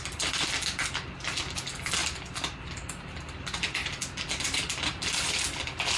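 Foil trading-card pack wrapper crinkling and tearing as it is pulled open by hand, a run of quick, irregular crackles.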